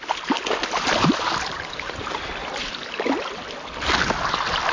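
River water splashing and sloshing as a hooked trout is worked into a landing net, with irregular splashes that grow louder about four seconds in.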